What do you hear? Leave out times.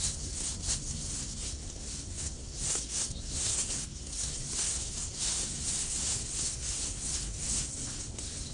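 Several wild boars trampling through dead leaves and mud.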